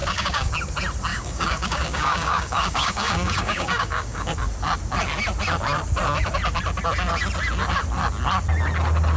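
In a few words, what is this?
poultry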